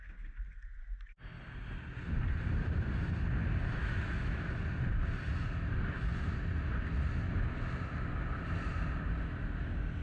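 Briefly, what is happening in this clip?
A small motorboat sitting quietly with a low hum and a few light knocks.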